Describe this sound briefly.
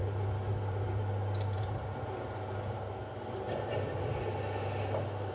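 Metal lathe running slowly with an off-centre, unbalanced workpiece in the chuck while a twist drill in the tailstock chuck bores a hole through it: a steady motor hum throughout.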